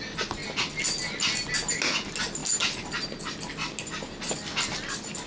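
A dog whining and yipping in short high-pitched squeaks, begging for food from the table. A single sharp click sounds about one and a half seconds in.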